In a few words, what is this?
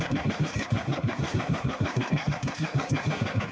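boat engine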